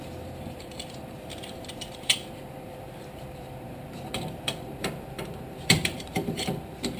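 Scattered light metal clicks and taps from a C-clamp being turned against a brake caliper to push the piston back into its bore, a single click about two seconds in and a quick cluster in the second half, over a steady faint hum.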